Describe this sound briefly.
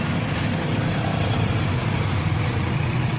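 Motor vehicle engine running nearby: a steady low rumble with an even hiss over it, unchanging throughout.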